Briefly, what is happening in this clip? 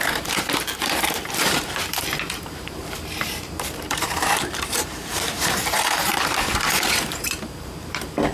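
Clear plastic blister packaging crinkling and crackling as hands pull it and peel off packing tape.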